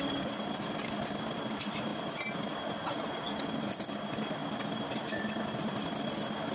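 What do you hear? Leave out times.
Factory machinery running steadily.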